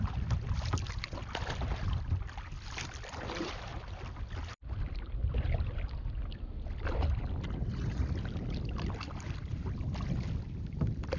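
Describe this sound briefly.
Double-bladed kayak paddle strokes splashing in the water, with wind buffeting the microphone heavily throughout.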